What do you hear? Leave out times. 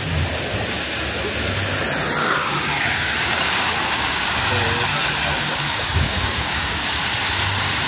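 Water rushing steadily along the water slide's runout lanes, an unbroken hiss that stays level throughout.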